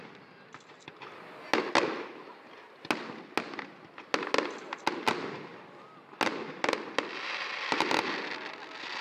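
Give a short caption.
Fireworks display.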